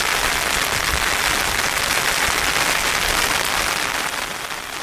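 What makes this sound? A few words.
water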